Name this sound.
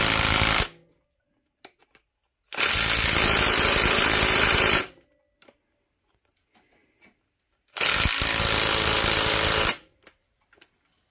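impact driver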